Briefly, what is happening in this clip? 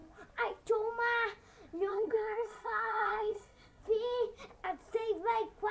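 A young boy singing unaccompanied: a tune in short phrases.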